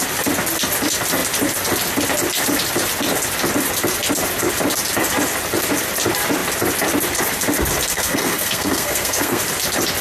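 Heavy rain falling on a backyard, with many individual drops ticking sharply on the concrete path and ground. A low rumble comes in near the end.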